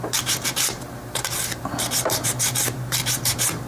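Emery board filing the end of a wooden craft-stick piece, in quick back-and-forth scratchy strokes that come in runs with short pauses between them.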